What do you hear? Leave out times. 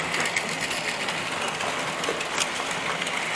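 Model railway train running past on the track.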